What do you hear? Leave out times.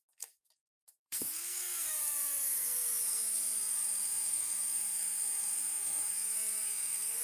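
Electric angle grinder with a buffing wheel polishing a steel knife blade: a steady high whine whose pitch wavers and dips at times.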